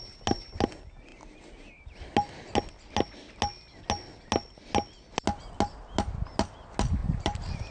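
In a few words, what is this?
hammer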